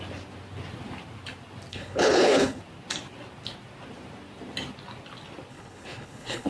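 Close-up eating sounds of a person picking fish and rice apart with bare fingers: soft, scattered clicks and small smacks. About two seconds in comes one loud rushing burst lasting about half a second.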